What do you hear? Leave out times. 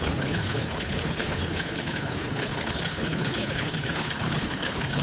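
N-scale model train running: a steady whirr from the small electric motor and the wheels on the rails, with faint light clicking.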